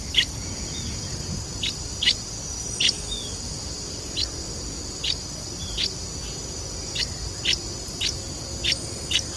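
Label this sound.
bird chick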